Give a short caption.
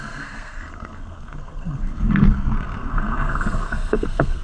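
Muffled underwater noise through a camera's waterproof housing.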